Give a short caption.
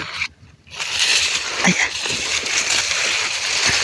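Leaves and dry grass stalks rustling and crackling as they are pushed aside by hand.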